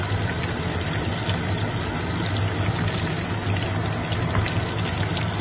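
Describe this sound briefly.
Breaded pork cutlet deep-frying in a wok of hot oil: a steady sizzle and crackle over a steady low hum.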